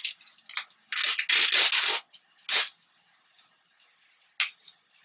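Rustling as a folded black-and-green fabric picnic travel mat is pulled out and unfolded, with several loud bursts of rustling between about one and three seconds in, then a couple of small taps.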